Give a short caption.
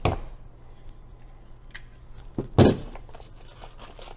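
Plastic shrink-wrap being torn and peeled off a small cardboard card-game box, with irregular crinkling and crackling. A few sharp snaps stand out.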